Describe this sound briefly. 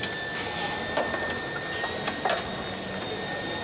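Car assembly-line floor noise: a steady high machine whine over a background hum, with scattered sharp metal knocks and clicks from tools and body parts.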